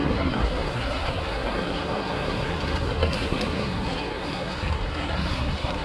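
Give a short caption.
Wind buffeting the microphone over a mountain bike's tyres rolling on a gravel track.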